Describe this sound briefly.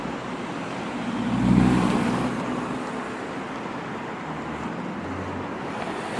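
City street traffic: cars driving past close by one after another.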